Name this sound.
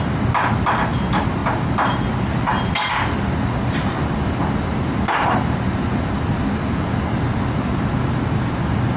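hammer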